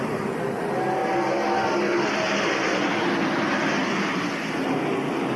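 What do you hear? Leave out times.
A pack of NASCAR Winston Cup stock cars' V8 engines running at full throttle as the field accelerates on a restart.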